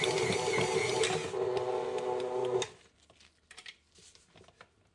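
Stand mixer running with its dough hook kneading pizza dough in a steel bowl, a steady motor whine that stops abruptly about three seconds in. A few faint clicks and handling sounds follow.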